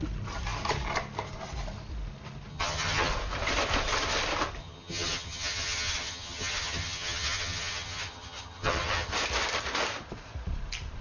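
Paper food packaging crinkling and rustling in several bursts, handled and crumpled in the hands, the loudest starting about three seconds in.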